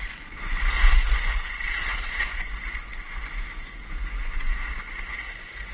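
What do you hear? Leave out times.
Skis sliding and carving on groomed snow.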